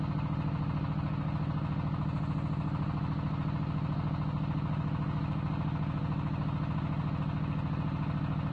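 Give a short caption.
Tractor engine running steadily under load, powering a tractor-mounted hydraulic well drilling rig as it drills.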